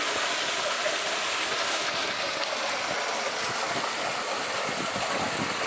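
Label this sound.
waterfall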